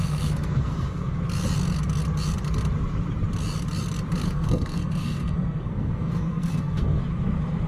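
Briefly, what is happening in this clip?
Outboard motor running steadily at trolling speed, a constant low drone, with irregular bursts of hissing wind and water noise over it.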